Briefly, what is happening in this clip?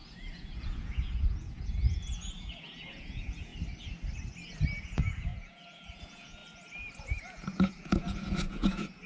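Small birds chirping and singing in many short, quick calls.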